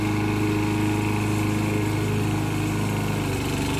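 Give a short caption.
Homemade radio-controlled lawn mower's engine running steadily as it drives and cuts grass, with a few brief dips in pitch.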